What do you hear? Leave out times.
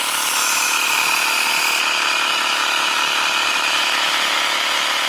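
Cheap 12 V piston air compressor, fitted with an extra cooling fan, running steadily while it pumps up a tyre through a hose and chuck.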